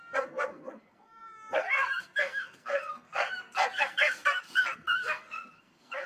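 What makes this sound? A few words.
dog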